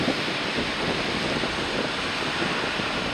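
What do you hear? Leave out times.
Surf breaking steadily onto a sandy beach: a continuous wash of waves with a few louder crashes, and wind blowing across the shore.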